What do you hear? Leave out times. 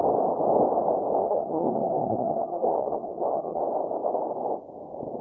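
Wind rushing over the microphone of a paraglider in flight, surging and easing.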